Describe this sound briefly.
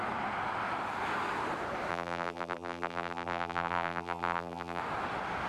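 Motorway traffic: lorries and cars passing, a steady wash of tyre and diesel engine noise that swells a little as each vehicle goes by.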